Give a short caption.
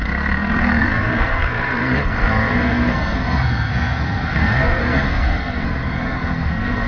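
Motocross bike engine under race throttle, its pitch rising and falling again and again as the rider accelerates and backs off.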